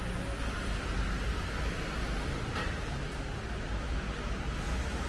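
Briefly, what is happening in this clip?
Road traffic with double-decker buses and taxis passing: a steady low rumble of engines and tyres.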